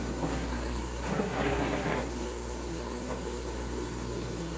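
Steady electrical mains hum with hiss on the recording. Faint distant voices murmur in the first two seconds, and a single faint click comes about three seconds in.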